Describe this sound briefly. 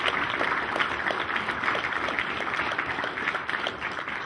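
Audience applauding, many hands clapping steadily.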